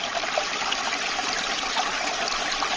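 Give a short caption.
Small stream flowing: a steady rush of running water with fine splashing, even throughout.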